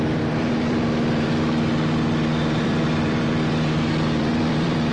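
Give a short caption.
Single-engine light aircraft's piston engine and propeller running steadily in flight, heard from inside the cabin as an even, unchanging drone.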